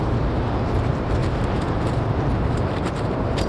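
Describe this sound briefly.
Steady low rumble of loud background noise, of the engine or traffic kind, with a few faint clicks over it.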